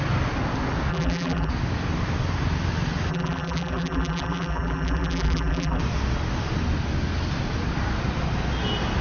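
Steady road traffic noise from passing vehicles on a city street.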